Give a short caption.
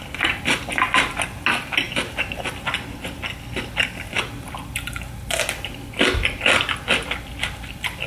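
Close-miked eating sounds: crisp bites into raw cucumber slices and steady chewing, a long string of sharp crunches and wet mouth clicks.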